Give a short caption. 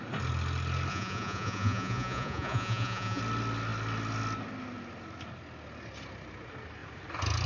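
A diesel tractor engine, on an Eicher 557, running under load as the tractor manoeuvres a loaded tipping trailer.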